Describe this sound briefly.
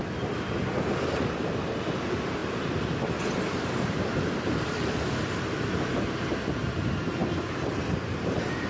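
Wind buffeting the microphone of a moving motorbike, with steady road and traffic noise beneath.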